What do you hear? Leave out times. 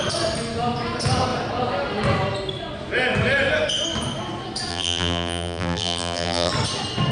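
Basketball bouncing repeatedly on a hardwood gym floor, with short sneaker squeaks and indistinct players' shouts echoing in a large hall.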